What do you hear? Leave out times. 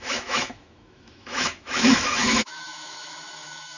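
Cordless drill boring holes into a wooden bench top. It starts with a few short, loud bursts.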